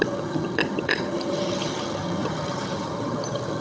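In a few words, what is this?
rattling antlers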